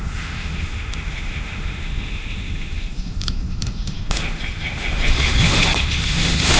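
A small songbird's rapid trill, a long run of even, quick notes, heard twice over a low wind rumble; in the last couple of seconds a rustling in the grass grows louder.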